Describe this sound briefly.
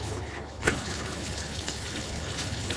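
Chicken karahi frying in oil and yogurt in a kadai.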